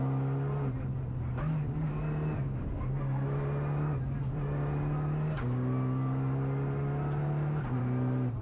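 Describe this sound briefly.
Renault Clio Rally5's turbocharged 1.3-litre four-cylinder engine, heard from inside the cabin, driven hard through the gears.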